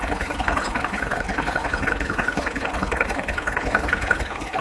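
Hyundai 1.25-ton truck's four-cylinder diesel engine idling rough, with a steady drone and a dense, uneven ticking clatter. The engine is running on a dead cylinder (number 3), later traced to a broken rocker arm.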